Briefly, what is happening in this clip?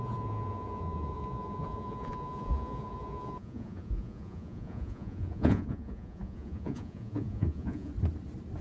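Inside the cabin of an Antonov An-24RV at the stand.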